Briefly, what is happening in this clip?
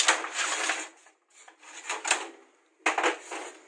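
Paper cassettes of a Canon imageRUNNER copier being pulled out of their slots: plastic scraping and sliding.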